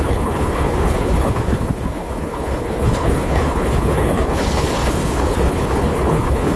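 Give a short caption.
Diesel locomotives idling with a steady low rumble, with a handful of short, sharp metallic clanks from the coupling between the units, where a man is working by hand.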